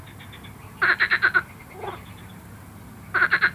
Higham Marshes, Gravesend, UK - Marsh Frogs Close Up
"Laughing" marsh frogs in breeding season, Higham Marshes, Kent, UK
South East England, England, United Kingdom, 5 June 2021, 22:00